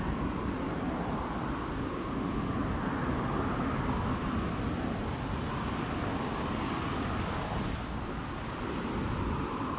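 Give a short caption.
Steady road traffic on a busy avenue, cars passing continuously, with a low rumble of wind on the microphone.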